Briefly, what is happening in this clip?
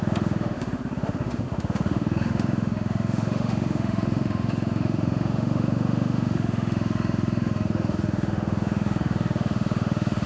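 Motorcycle engine running steadily while riding, with a fast even pulse to its note.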